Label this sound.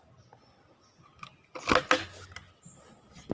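handling noise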